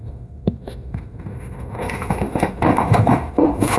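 A roll of plastic wrap handled close to the microphone: one sharp click under a second in, then a run of scratchy rustling and knocks over the last two seconds.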